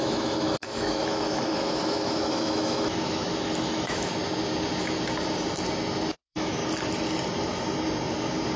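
Steady mechanical hum throughout, with a short sharp clink about three and a half seconds in as a metal ladle meets the serving bowl. The sound cuts out briefly twice.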